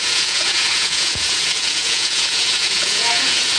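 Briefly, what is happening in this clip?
Turmeric-marinated hilsa fish pieces sizzling steadily as they shallow-fry in mustard oil in a pan, with a spatula turning them and a couple of light knocks against the pan.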